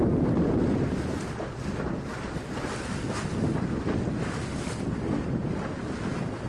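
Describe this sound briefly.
Wind buffeting the microphone over the wash of choppy water around a boat, rising and falling in irregular gusts.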